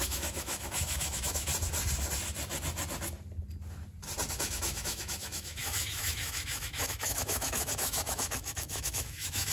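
A wooden-backed shoe brush is stroked quickly back and forth over a leather boot, buffing it to a shine. The strokes make a scratchy rubbing with a brief pause about three and a half seconds in.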